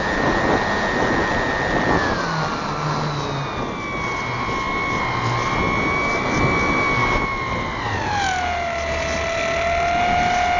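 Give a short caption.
Robbe Cessna Cardinal radio-control model airplane's motor and propeller whining in flight, heard from the onboard camera with heavy wind rushing over the microphone. The whine holds a steady high pitch.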